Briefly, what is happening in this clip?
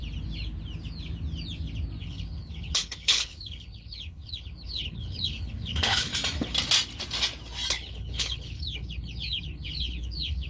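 Steel cleavers with tubular steel handles clinking and clanking against one another as they are picked up and laid back on the pile, in sharp metallic clinks scattered through, bunched in several clusters. Behind them, birds chirp rapidly for much of the time, over a low steady rumble.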